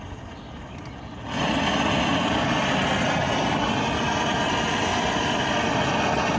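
Sear Pro propane searing torch on a small propane cylinder firing: a steady, loud rushing of gas and flame for about five seconds. It starts abruptly about one and a half seconds in, swells a little just before it is shut off suddenly near the end.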